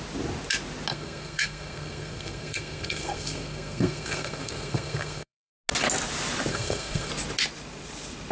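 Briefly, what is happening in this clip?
A few sharp clicks.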